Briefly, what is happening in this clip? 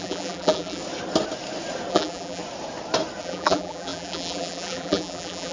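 Metal ladle scraping and knocking against a steel wok as rice noodles are stir-fried, over a steady sizzle.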